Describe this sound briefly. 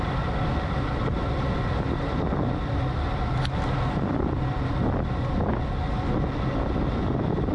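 Steady wind rushing over the microphone of a camera riding along on a road ride.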